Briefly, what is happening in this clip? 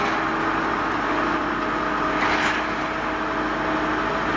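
Running sound inside a Mitsubishi Fuso Rosa minibus with its 3.0-litre four-cylinder turbodiesel.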